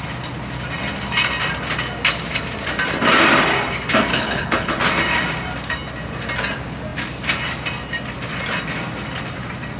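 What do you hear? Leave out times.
Steel railroad tie plates clanking and clattering as a maintenance-of-way boom truck's electromagnet picks them up and drops them into its bin, over a steady low engine drone. Three louder clatters stand out.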